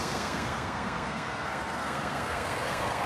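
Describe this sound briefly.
Road traffic passing on a city street.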